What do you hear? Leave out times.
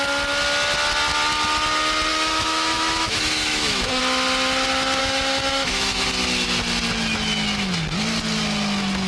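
Legends race car's motorcycle engine at full throttle, heard from inside the cockpit.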